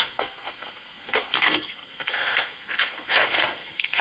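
Hornby plastic model railway wagon being handled and turned over in the hands: about a dozen irregular clicks, taps and short scrapes.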